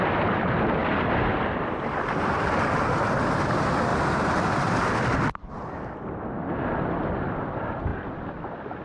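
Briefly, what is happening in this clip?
Loud rushing surf and moving water with wind on the microphone.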